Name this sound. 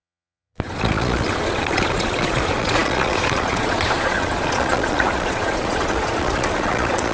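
stream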